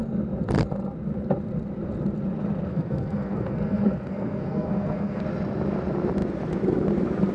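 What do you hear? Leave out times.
Traffic heard from a bicycle.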